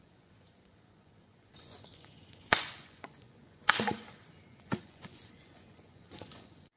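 Dry dead branches being broken for firewood: two loud, sharp wooden cracks about a second apart, then a few lighter snaps with rustling of sticks.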